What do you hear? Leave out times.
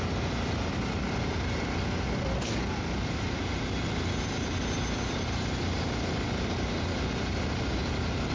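Truck-mounted Schwing SX 42M concrete pump running steadily while pumping concrete through its boom.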